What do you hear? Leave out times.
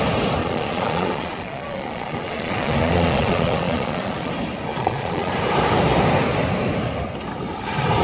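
Small surf breaking and washing up a sandy beach.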